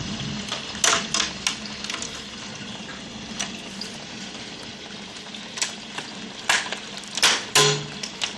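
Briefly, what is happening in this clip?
Hail pelting down: a steady hiss of falling hail and rain, with sharp, irregular clacks of individual hailstones striking hard surfaces close by.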